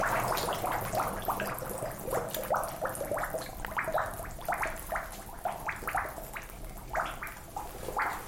Saint-Cierge-la-Serre, France - Big bubbles big problems
In an underground mine, I'm trying to explore, but I encounter problems. My feet makes bubbles. It's nothing else than methane gas, an explosive gas. Incomes are massive. Detector is becoming crazy and it's shouting alert. In fact, this is a dangerous place.